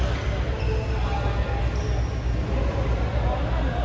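Badminton doubles rally on an indoor court: a few sharp racket strikes on the shuttlecock and footfalls on the court floor, over a steady low rumble and faint voices in the hall.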